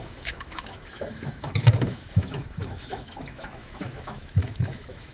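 Kina (New Zealand sea urchin) being handled and cracked open in gloved hands: irregular clicks and cracks of the spiny shell, with several low knocks.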